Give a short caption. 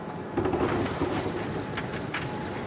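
Jet airliner cabin noise on final approach: a steady rush of engines and airflow.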